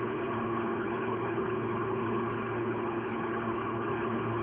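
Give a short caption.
A steady, unchanging hum with a faint hiss over it.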